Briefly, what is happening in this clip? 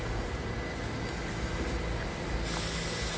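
Steady low rumble of a subway train standing in the station.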